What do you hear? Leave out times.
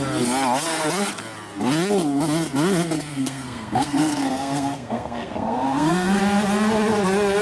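Motocross bike engines revving hard, pitch climbing and dropping again and again with throttle and gear changes.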